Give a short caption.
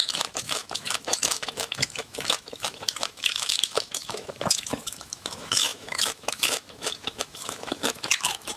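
Close-miked cracking and crunching of small chili-oil crabs: shells being snapped apart by hand, bitten and chewed. The sound is a dense, irregular run of crisp crackles and crunches.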